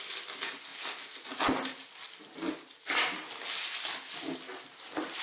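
Plastic bag and stretch-film wrapping crinkling and rustling in irregular bursts as hands pull it off a bottle, with a few dull knocks.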